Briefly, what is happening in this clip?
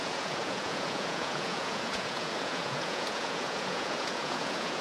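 Small mountain creek rushing over rocks in shallow riffles: a steady rush of water.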